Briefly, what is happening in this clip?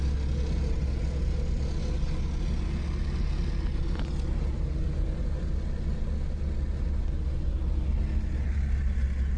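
A car being driven, heard from inside the cabin.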